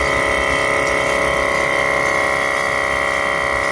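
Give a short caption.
Air compressor's electric motor running steadily, a constant hum, as it refills after its pressure ran low.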